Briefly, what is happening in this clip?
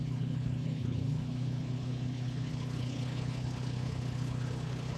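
A small engine running steadily at one constant speed, with a few brief knocks over it.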